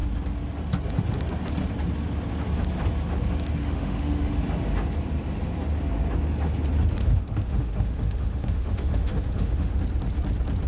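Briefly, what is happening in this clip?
Kubota SVL95 compact track loader's diesel engine running steadily at working speed while loading a dump truck, with a few short knocks through it.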